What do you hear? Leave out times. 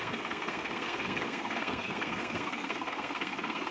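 Sonalika DI-50 RX tractor's diesel engine running while it drives, a steady rapid clatter of firing.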